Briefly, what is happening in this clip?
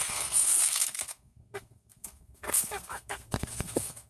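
Chickens clucking softly in short scattered notes.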